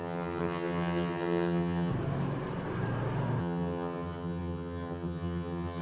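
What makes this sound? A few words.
motor vehicle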